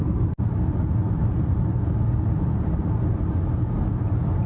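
Steady low rumble of road and engine noise inside a car's cabin while driving at motorway speed, briefly cut off about half a second in.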